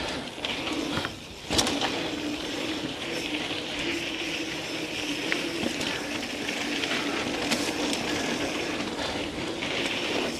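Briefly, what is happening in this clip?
Mountain bike rolling fast down a dirt trail: knobby tyres running over packed dirt and leaf litter as a steady rush.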